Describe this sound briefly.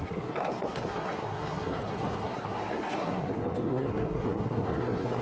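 Wind rushing across the microphone over the steady hum of a boat engine, with a couple of brief knocks.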